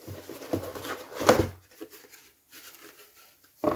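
Cardboard model kit box being opened by hand: the lid rubs and scrapes as it is slid off, with a knock about one and a half seconds in and another short knock near the end as the box and lid are set down on the table.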